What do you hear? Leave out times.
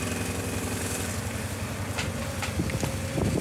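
Engine of an ATV timber-trailer rig running steadily while its hydraulic log crane lowers a log onto a woodpile.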